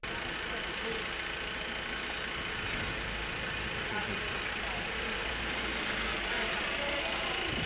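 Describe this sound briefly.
Forklift engine running steadily as it takes on and carries a load.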